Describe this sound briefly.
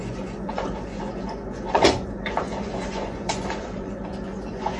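A spoon clicking and scraping against a frying pan while stirring, in a few separate sharp knocks.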